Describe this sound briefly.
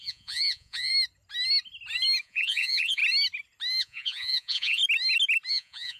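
Sooty-headed bulbul held in the hand, screaming harsh distress calls in a rapid, unbroken series of short notes. These are the 'kejepit' screams of a gripped bird, used as a lure call to draw in other bulbuls.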